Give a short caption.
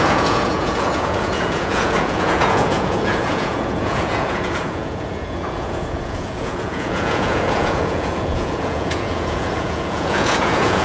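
Freight train tank cars rolling past at trackside: a steady rumble of steel wheels on rail, with the wheels clicking over rail joints.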